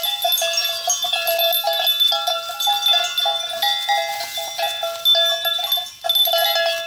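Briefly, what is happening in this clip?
Bells on a herd of goats clanking and jangling continuously and irregularly as the animals move and feed.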